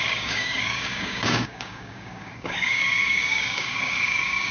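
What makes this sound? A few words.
toy motor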